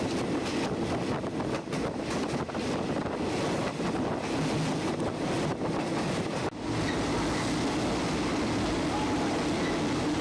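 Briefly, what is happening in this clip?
A passenger train running on the rails, heard from inside the carriage as a loud, steady rumble.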